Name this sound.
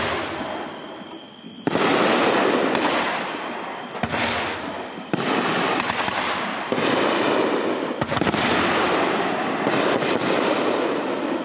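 fireworks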